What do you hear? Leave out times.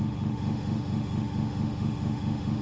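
FA11 OCA laminating machine's air pump running with a fast, even pulsing hum as the bubble-remover chamber builds pressure.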